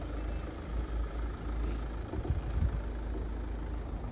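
Off-road vehicle's engine running steadily, with a couple of short low thumps about two and a half seconds in.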